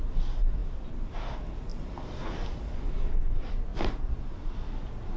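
A single sharp crack about three and a half seconds in, a neck (cervical spine) joint popping as the head is held and turned during a chiropractic neck adjustment, among softer breathing and handling sounds.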